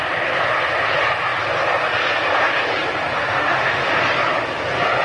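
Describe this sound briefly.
Airliner engines running loud.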